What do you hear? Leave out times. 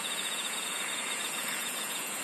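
Field insects singing in chorus: steady high-pitched drones.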